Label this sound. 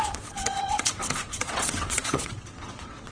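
puppy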